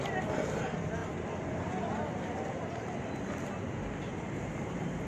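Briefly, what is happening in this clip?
Steady city street noise of passing traffic, with faint voices of passersby.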